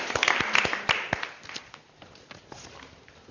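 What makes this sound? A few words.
audience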